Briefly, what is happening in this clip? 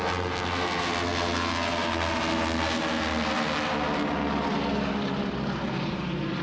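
Formation of North American T-6 Texan aerobatic planes, their radial engines and propellers droning as they pass.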